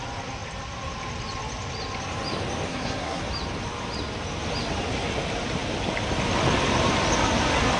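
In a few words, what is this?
river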